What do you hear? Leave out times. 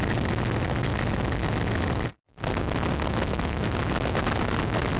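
Helicopter engine and rotor noise heard from inside the cabin, loud and steady.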